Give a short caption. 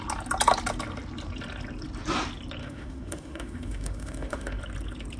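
Tea poured from a glass teapot into a cut-glass teacup.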